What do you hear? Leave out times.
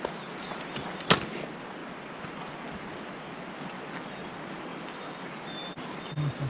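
Small forest birds calling with short, high, repeated notes and a few down-slurred whistles over the steady hiss of a mountain river.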